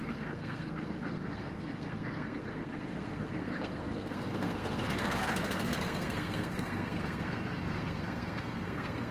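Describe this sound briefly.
A large flock of domestic ducks quacking and dabbling in shallow water, over a steady low hum.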